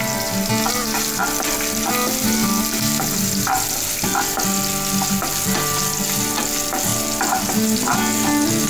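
Sliced onions and carrot sticks sizzling in hot oil in a frying pan, stirred with a wooden spatula that now and then scrapes and knocks against the pan.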